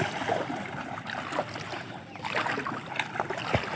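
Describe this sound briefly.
Footsteps wading through shallow floodwater, with irregular splashes and sloshing as feet lift and drop in the water.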